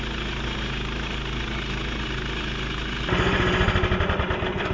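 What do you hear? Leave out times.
Small gas engine of a Harbor Freight portable bandsaw mill running steadily while the carriage is pushed along a poplar log, its freshly sharpened band blade cutting.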